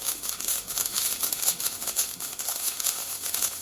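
A paper seasoning sachet crinkling as it is shaken and tapped over a pot, a fast, irregular run of small crackles and taps.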